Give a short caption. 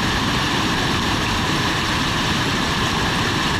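Steady rush of creek water tumbling over rocks in a small cascade.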